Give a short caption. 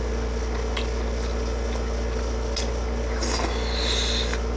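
Noodle-eating sounds with chopsticks.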